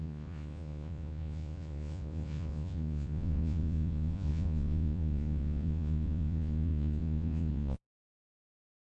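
Boat engine running steadily, a low pulsing rumble that gets a little louder about three seconds in and cuts off suddenly near the end.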